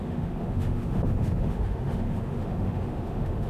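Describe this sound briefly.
A car's engine running and its road rumble, heard from inside the cabin while it drives along, with a few short knocks and clicks scattered through.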